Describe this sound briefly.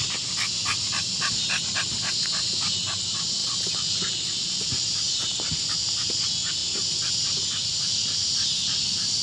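Steady high-pitched chorus of insects.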